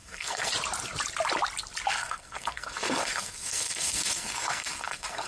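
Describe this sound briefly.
Shallow water sloshing and trickling, with many small irregular splashes.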